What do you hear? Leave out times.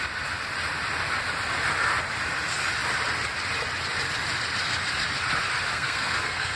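Freight train of autorack cars rolling past: a steady rumble and rattle of steel wheels on the rails.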